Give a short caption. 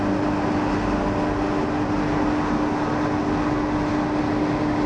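Rotary drum dryer and centrifugal exhaust fan of an organic fertilizer production line running.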